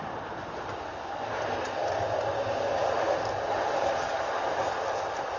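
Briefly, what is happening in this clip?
JR East commuter electric train (E233-3000 and E231-1000 series coupled) running along the track, a steady rolling noise heard from the front of the train.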